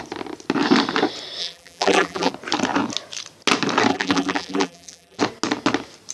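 Plastic wrestling action figures being handled and moved about a toy wrestling ring: irregular rustling and scraping with a few sharp plastic clicks.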